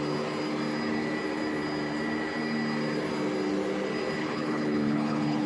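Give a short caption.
Sanitaire SC679J upright vacuum cleaner running continuously while being pushed back and forth over the floor. It makes a steady motor hum with a high whine, and the pitch shifts slightly from stroke to stroke.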